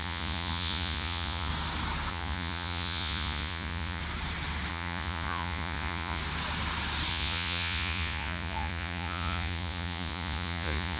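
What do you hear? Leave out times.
Outdoor city-square ambience: a steady low rumble of traffic noise with scattered voices of people in the crowd.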